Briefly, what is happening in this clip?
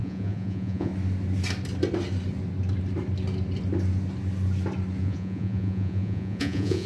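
Metal spoon scraping and clinking against a tin of ghee and a steel karahi as ghee is scooped out and dropped into the pan, with a few sharp clinks over a steady low hum.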